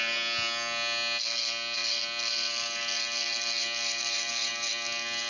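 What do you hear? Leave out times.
Wahl Magic Clip cordless hair clipper buzzing steadily as it is run over the nape of the neck, cutting the hair short in a fade.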